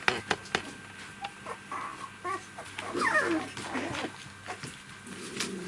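Young poodle puppies giving short high squeaks and a gliding whine while they play, with a quick run of light clicks and taps in the first second.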